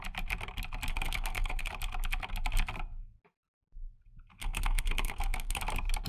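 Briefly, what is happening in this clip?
Continuous typing on a Razer BlackWidow X mechanical keyboard with clicky Razer Green switches (like Cherry MX Blue), a dense stream of sharp key clicks.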